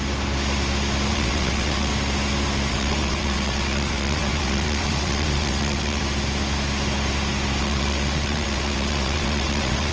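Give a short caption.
Cessna 172R's four-cylinder Lycoming piston engine and propeller droning steadily in flight, heard inside the cockpit.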